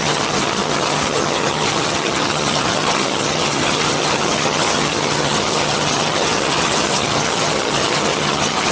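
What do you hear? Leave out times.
Rain falling steadily: an even hiss that does not change, flecked with small ticks from single drops striking.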